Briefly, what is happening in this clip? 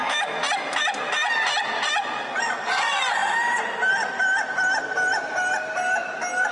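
Ayam ketawa (laughing chicken) roosters crowing, their crows long runs of quick stuttering notes like laughter, several overlapping.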